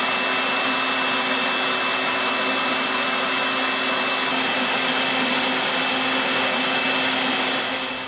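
DeWalt compact router on an X-Carve CNC running together with a shop vacuum pulling dust through the router's dust boot: a steady whirring hum with a constant high whine. It fades in at the start and fades out near the end.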